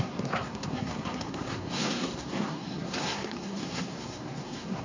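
Dogs' paws on dry leaves and wood chips: faint, scattered crunching and rustling steps as the dogs move about and nose the ground.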